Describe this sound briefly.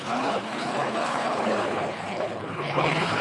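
A 1940s Ford convertible's engine revving up and down over and over as the car slides down a steep dirt track. Its tyres skid and spin in loose dirt and gravel.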